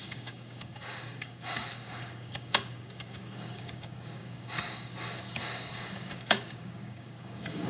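Computer keyboard keys pressed one at a time, slowly and unevenly, with a few sharp clicks standing out, over a steady low hum.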